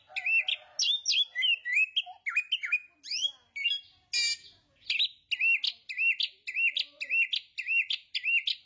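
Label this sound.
bulbul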